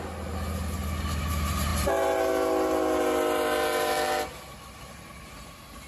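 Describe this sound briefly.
Diesel freight locomotive horns sounding a multi-note chord in a series of blasts over the rumble of a passing train.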